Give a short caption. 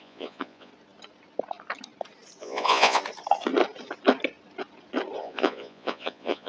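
Biting and chewing a breaded chicken nugget.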